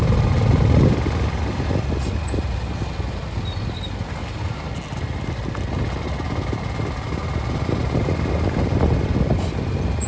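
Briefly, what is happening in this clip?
A vehicle travelling along a road.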